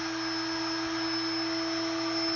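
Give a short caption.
Built-in electric air pump of a King Koil air bed running with a steady whine.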